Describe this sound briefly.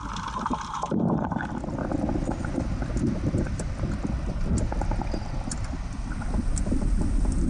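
Muffled water noise picked up by a camera underwater.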